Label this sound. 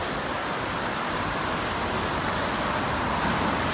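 traffic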